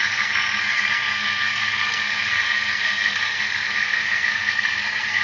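HO-scale model coal train running steadily: the hopper wheels rolling on the track, with the lead Kato AC4400CW's sound decoder playing its diesel locomotive engine sound.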